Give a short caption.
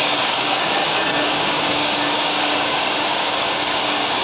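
Ruwac Red Line walk-behind industrial vacuum running steadily, a constant motor tone over the rush of air through its 32-inch floor sweep tool as it sucks up silica dust.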